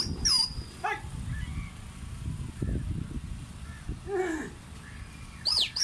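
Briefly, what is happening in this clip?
A flock of domestic pigeons taking off in a mass of wingbeats, under a gusty wind rumble on the microphone.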